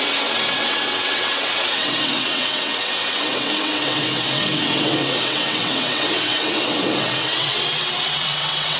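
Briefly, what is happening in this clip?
Rupes dual-action polisher running on car paint with a microfibre cutting pad during the cutting stage of a paint correction.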